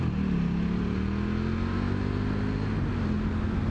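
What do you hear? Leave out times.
KTM RC8 V-twin engine pulling hard through the gears.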